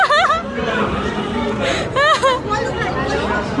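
Voices in a room: a high-pitched young child's voice calling out near the start and again about two seconds in, over background chatter.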